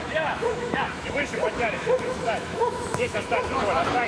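Men's voices shouting and calling across an outdoor football pitch in short overlapping bursts, with a few sharp knocks of the ball being kicked.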